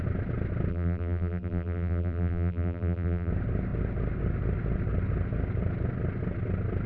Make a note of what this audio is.
Sound effects > Other mechanisms, engines, machines
250827 105648 PH Ferryboat engine
Ferryboat engine at cruise speed. (Take 1) Recorded between Calapan city and Batangas city (Philippines), in August 2025, with a Zoom H5studio (built-in XY microphones). Fade in/out applied in Audacity.
motor, noise, mechanism, boat, machinery, ferry, motorboat, atmosphere, engine, seaman, seamen, ferryboat, field-recording, ambience, noisy, diesel, tanker, container-ship, machine, Philippines, ship, loud